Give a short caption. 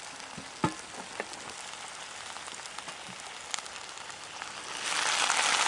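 Food sizzling in a hot pan over an open fire, a steady frying hiss.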